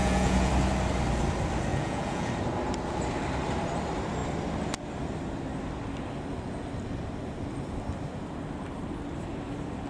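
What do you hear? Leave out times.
Diesel city buses moving through a terminus.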